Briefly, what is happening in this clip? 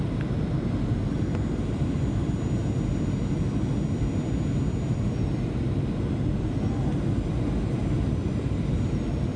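Cabin noise of a Boeing 737-800 on final approach, heard from a window seat beside the CFM56-7B26 engine: a steady low rumble of engine and airflow, with a faint high whine that rises and falls in pitch a few times.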